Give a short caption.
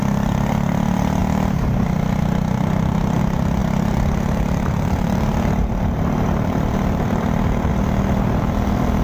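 Small motorcycle engine running steadily while riding, over wind and road noise.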